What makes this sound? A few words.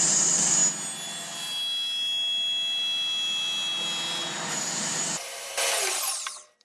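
table saw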